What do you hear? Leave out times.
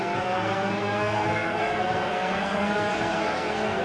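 Racing kart engines revving as several karts drive through a corner, their overlapping pitches rising as they accelerate.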